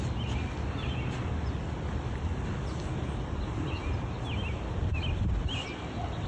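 Outdoor ambience: a low rumble of wind on the microphone, with a few faint bird chirps now and then.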